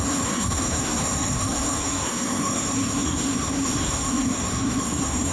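Passenger train of double-deck coaches and a locomotive pulling away: a steady rumble of the train on the rails with a constant low hum, fading slowly as it moves off.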